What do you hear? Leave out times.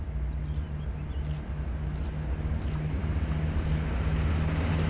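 Siemens Desiro class MQ diesel railcar passing close by: a steady low drone from its diesel engines, with wheels clattering on the rails.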